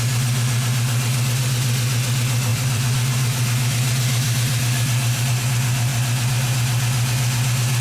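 Chevrolet small-block V8 idling steadily, a low, even, pulsing rumble.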